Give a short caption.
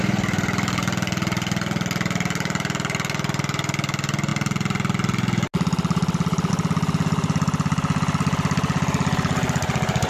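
Ride-on lawn mower's small petrol engine running while being driven, its pitch rising and falling with the throttle.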